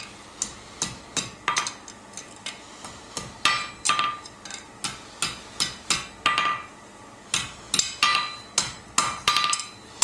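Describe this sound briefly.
A hand hammer strikes red-hot steel on an anvil, forging the jaw of a pair of fireplace tongs.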